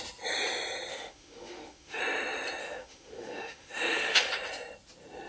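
An elderly man's audible, wheezy breathing: about five faint breaths, each under a second, taken in a pause in his talk.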